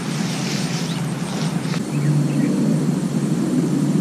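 Soft rustling of clothing as a small child's jacket is pulled off, over a steady low outdoor background rumble.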